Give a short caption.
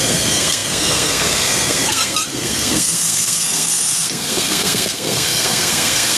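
Steady hiss of steam escaping from a standing GWR Modified Hall class 4-6-0 steam locomotive, with a few light knocks.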